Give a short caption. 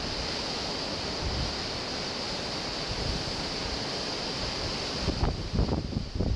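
Heavy storm surf breaking on a rocky shore, a steady rush of waves and spray.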